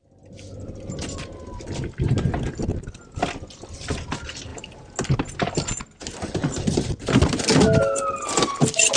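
After a brief silence, a jumble of knocks, rustles and jangling from a deputy's gear handled against a body-worn camera as he moves about in the driver's seat of a patrol car, with the loudest knocks near the end.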